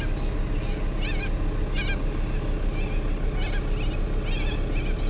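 Birds calling: short, wavering chirps repeated every half second to a second, over a steady low background rush.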